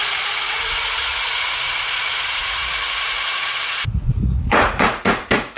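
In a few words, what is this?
drill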